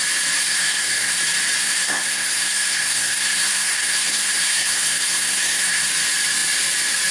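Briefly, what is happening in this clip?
Sawmill band saw cutting along a timber beam: a steady hissing rasp of the blade in the wood over a constant high whine, running without a break.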